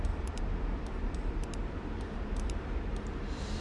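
Steady background hiss and low hum with no speech, with faint, irregular high-pitched ticks several times a second.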